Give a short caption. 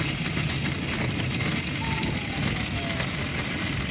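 Countertop electric blender running steadily as it blends banana juice, a loud motor hum with a rattling whir.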